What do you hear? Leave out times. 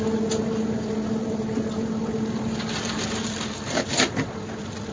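A knife cutting Malabar spinach stems and leaves on a plastic cutting board.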